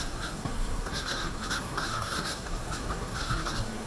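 Marker pen scratching across a whiteboard in a quick run of short strokes as a word is handwritten; faint.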